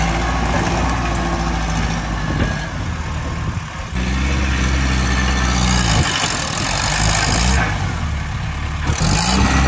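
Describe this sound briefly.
Farm tractor engine working under load as its front dozer blade pushes into brush and soil.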